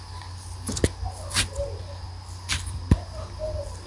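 Cloud slime being poked and pressed with fingertips: faint soft squishes with a few small clicks.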